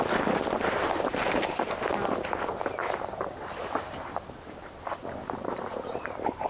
Tournedos-sur-Seine, France - Warbler
In a very quiet ambience, a warbler is singing and a dog is passing by on the pathway.